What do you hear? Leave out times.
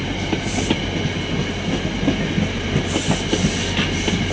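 Passenger train passing at track side.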